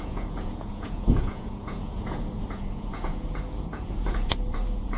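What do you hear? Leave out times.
ScotRail electric multiple unit standing at the platform, its on-board equipment humming steadily in a low, even tone.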